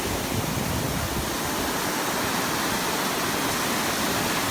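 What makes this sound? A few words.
ocean surf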